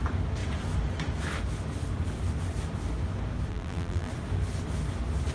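Paper towel rubbing and rustling against the sheet-metal housing of an old Torcan box fan, in scattered short strokes, over a steady low hum.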